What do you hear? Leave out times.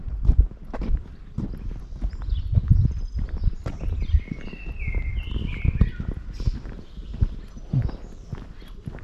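Footsteps walking on a paved path, a run of short knocks over a low rumble from the moving microphone.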